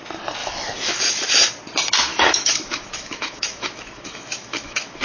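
Chopsticks clicking and tapping against a bowl and plate while someone eats, with a cluster of sharp clicks about two seconds in.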